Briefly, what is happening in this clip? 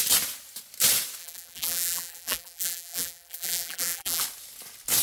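Undergrowth being cleared by hand with a blade.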